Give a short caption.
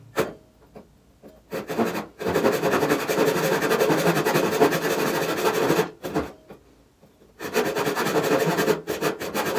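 Handsaw cutting through an MDF board in quick back-and-forth strokes, in four long stretches with short pauses between them, with a few light taps and clicks before the first and after the last.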